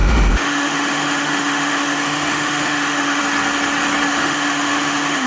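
Kenwood countertop blender motor running steadily while it blends ice cubes and milk into an iced mocha, after a louder rumble at the very start. About five seconds in it is switched off and its hum falls in pitch as the motor winds down to a stop.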